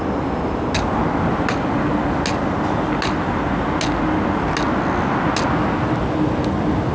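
A white cane's tip tapping on stone paving slabs, a sharp tick about every three-quarters of a second, over a steady low background hum.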